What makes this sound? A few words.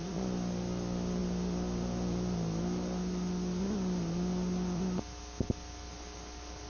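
tape hum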